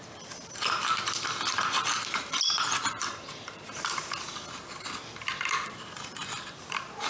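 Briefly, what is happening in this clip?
Hand-cranked eggbeater drill boring through a wooden bar with a larger bit: irregular clicking from the gears and rasping of the bit in the wood, with a few sharper knocks.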